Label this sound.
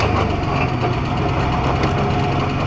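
truck engine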